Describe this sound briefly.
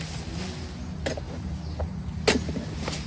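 Sharp, irregular chopping strikes of a palm harvesting blade cutting into oil palm fronds, about six blows, over a steady low hum.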